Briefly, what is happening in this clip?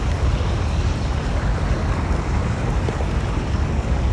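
Rain-swollen stormwater runoff rushing in a shallow stream over leaf-littered ground, a steady, even rush of water.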